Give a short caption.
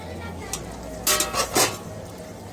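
Metal clanks of a lid and spatula against a metal kadai as the lid is taken off: about four sharp knocks, each with a brief metallic ring.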